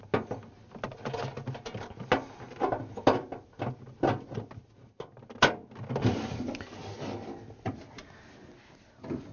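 Scattered light clicks and knocks of a refrigerator's plastic freezer back panel being handled by gloved hands, with a stretch of rubbing and scraping about five and a half seconds in.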